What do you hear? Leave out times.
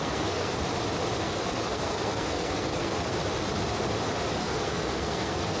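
Steady rush of river water pouring over a rocky ledge in a small rapid, a continuous even noise with no let-up.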